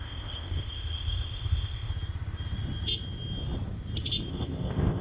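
Motorcycle engine running with a fast, even low pulsing, heard from on the moving bike. A thin steady high tone sits above it, with a few short ticks about three and four seconds in.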